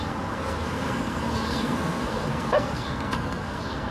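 A dog gives one short rising whine a little under three seconds in, over a steady low background noise.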